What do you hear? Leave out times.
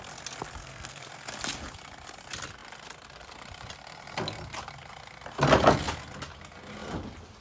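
Knocks, clunks and rattles of a pit bike and gear being handled in the back of a van.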